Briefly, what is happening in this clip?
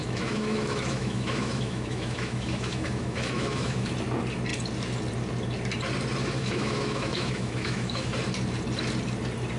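Lemon half twisted back and forth on a plastic citrus reamer: soft, irregular squishing of the pulp and rubbing of the rind against the plastic, with a few faint clicks, over a steady low hum.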